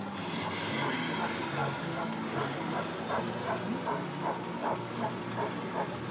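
Model steam locomotive chuffing in a steady rhythm of about three beats a second, starting about two seconds in, over a continuous background hubbub.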